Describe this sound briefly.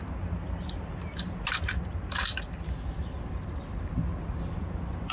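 Items crackling and cracking as they are crushed under a car's wheel: a few short sharp cracks scattered through.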